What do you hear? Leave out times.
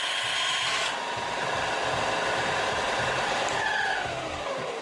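Bench belt sander grinding the cut ends of steel tube elbows.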